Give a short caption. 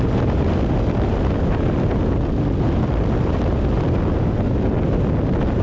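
Steady wind rushing over the microphone of a camera on a moving vehicle, a constant low rumble mixed with road noise.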